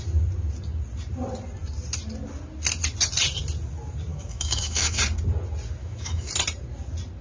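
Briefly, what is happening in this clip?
Metal garlic press squeezing garlic cloves into a bowl: faint metallic clicks and scrapes of the press and the crushed garlic, in a few short spurts.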